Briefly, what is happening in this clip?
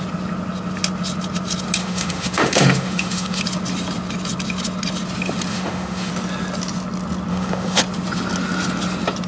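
Scattered metallic clicks and clinks as the threaded nuts and caps of a fuel-injector puller tool are turned and loosened by hand on the engine.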